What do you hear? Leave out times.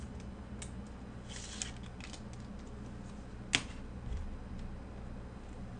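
Trading cards and their packaging being handled: a few faint swishes and slides.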